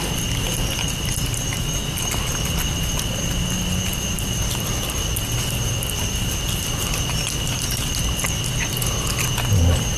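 Cat chewing and smacking wet canned cat food from a plastic dish: a run of small irregular clicks, over a steady high-pitched tone in the background.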